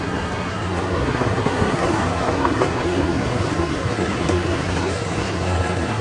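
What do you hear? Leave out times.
Intermodal freight train's container well cars rolling past at a steady speed: a continuous rumble of steel wheels on rail, with a few sharp clicks scattered through it.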